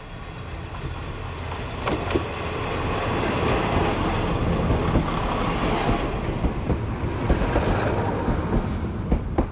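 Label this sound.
diesel train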